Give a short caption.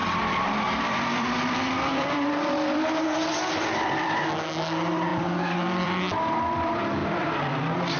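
Drift cars' engines revving, their pitch rising and falling over and over with the throttle, over the squeal and hiss of tyres sliding.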